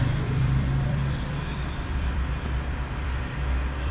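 Steady low background rumble with an even hiss and no speech, of the kind PANN files under road traffic.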